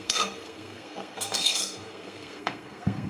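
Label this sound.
spoon stirring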